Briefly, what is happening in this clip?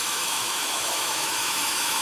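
Band sawmill blade sawing lengthwise through a coconut log, a loud steady hiss.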